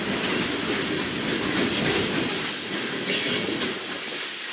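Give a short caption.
Loaded coal hopper cars rolling past on the rails in a steady, loud rumble, with steel wheels squealing in short high-pitched spells several times.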